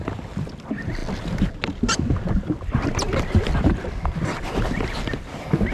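Water slapping against a stationary jet ski's hull, with wind buffeting the microphone and irregular small knocks and clicks as a spinning reel is wound in against a fish.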